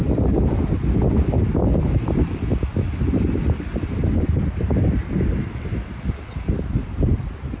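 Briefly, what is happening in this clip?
Wind buffeting a phone microphone.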